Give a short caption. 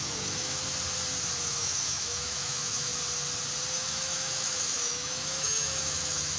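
A steady whine over a hiss, its pitch wavering slowly up and down.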